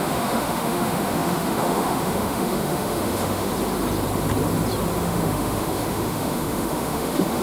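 A steady low buzzing hum over a background rush of noise, with one short click about seven seconds in.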